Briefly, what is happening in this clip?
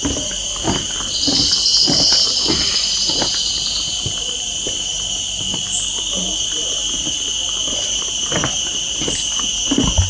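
Steady, high-pitched insect chorus holding two pitches.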